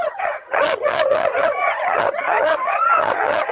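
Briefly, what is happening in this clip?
A team of harnessed sled dogs barking and yipping all at once, many voices overlapping into a continuous clamour.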